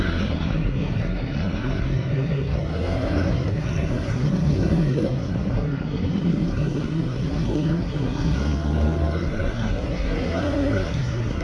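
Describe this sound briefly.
Yamaha WR250R's single-cylinder four-stroke engine revving up and down under hard riding, its pitch rising and falling again and again with the throttle and gear changes.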